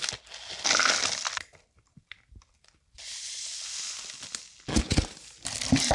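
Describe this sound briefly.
Plastic and foil packaging of instant cup noodles crinkling and tearing as it is opened: the plastic wrap around the glass noodles and the foil seasoning sachets. The sound comes in bursts with short pauses between them.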